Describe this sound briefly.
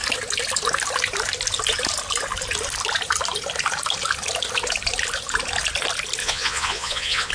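Drinking-water fountain running: water splashing and trickling from the spout into its trough in a steady patter.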